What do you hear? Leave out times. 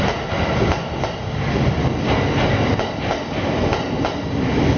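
A 15-car JR East E233 and E231 series electric train departing, its cars moving past with wheels clattering over the rail joints.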